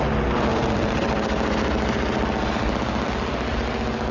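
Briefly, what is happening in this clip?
Military helicopter flying overhead: rapid, steady rotor-blade chop over a constant turbine and gearbox whine.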